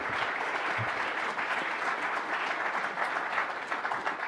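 Audience applauding, a steady dense clapping of many hands.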